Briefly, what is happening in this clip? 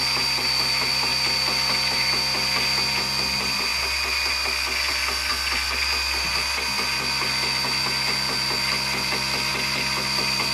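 Walking Cube robot's electric motor and gear drive running steadily, a mechanical whirring with a high whine. The whine climbs slightly in pitch over the last part as the supply voltage is turned up.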